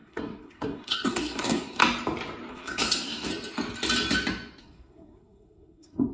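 Ice cubes tipped from a bowl into a glass pitcher, clinking and clattering against the glass for about five seconds before stopping.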